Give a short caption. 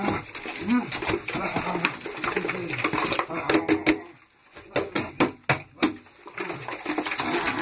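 Wordless vocal sounds from a young person (sighs, grunts and laughter) over scattered clicks and wet squelches of hands kneading glue-and-detergent slime.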